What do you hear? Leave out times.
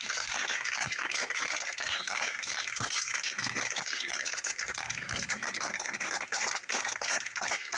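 A crowd clapping continuously, the claps dense and uneven, with voices mixed in.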